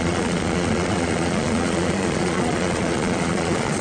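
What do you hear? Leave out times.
Band sawmill running, its engine and blade cutting steadily through a large log, one loud, even noise without a break.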